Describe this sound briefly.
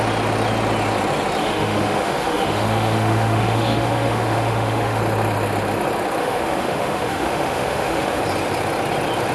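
Diesel engine of a six-wheel dump truck running steadily as the truck moves down into a dug pit.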